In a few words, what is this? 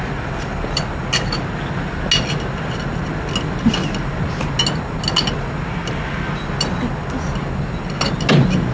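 door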